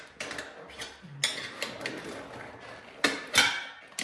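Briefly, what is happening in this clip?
Irregular knocks, clacks and scrapes of a dirt bike wheel being wrestled by hand into a knobby tire.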